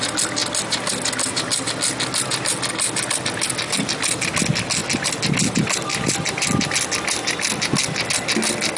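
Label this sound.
spray bottle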